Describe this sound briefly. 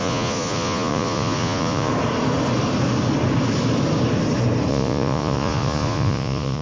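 Twin Rolls-Royce Turbomeca Adour turbofans of a two-seat SEPECAT Jaguar running loud and steady as the jet taxis close by, with a thin high whine over the rush.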